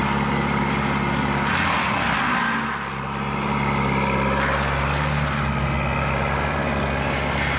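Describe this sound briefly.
Lamtrac LTR6125 tracked carrier's diesel engine running steadily under load, driving a Denis Cimaf 180D forestry mulcher head.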